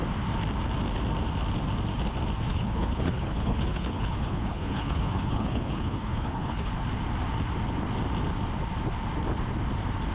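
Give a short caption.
Steady rush of wind and road noise on a GoPro carried on a racing bicycle at speed, with a thin, steady high tone running through it.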